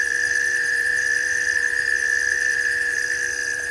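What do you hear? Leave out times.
A night chorus of insects at a waterhole.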